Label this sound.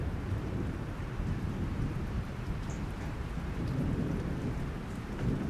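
thunderstorm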